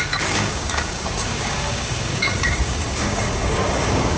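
Light metallic clinks of steel bucket tappets being handled and dropped into their bores in an aluminium cylinder head: one sharp clink just after the start, then a few soft taps.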